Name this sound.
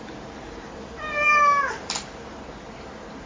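cat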